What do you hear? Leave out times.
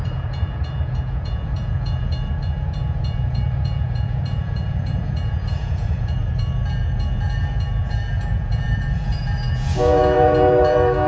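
Steady low diesel engine rumble.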